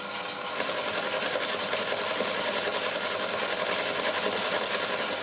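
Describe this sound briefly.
Myford lathe running with its four-jaw chuck spinning, a low steady hum.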